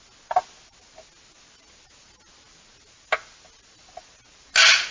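Hard polystone statue parts clicking and knocking together as pieces are handled and pegged into place: two light clicks, then a much louder sharp knock about four and a half seconds in.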